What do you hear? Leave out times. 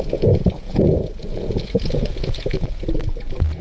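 Muffled underwater sound through an action camera's waterproof housing: water rushing and gurgling past the housing in uneven surges as a spearfisher swims with a speared fish.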